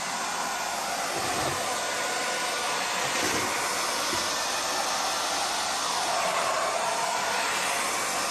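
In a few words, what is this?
hair dryer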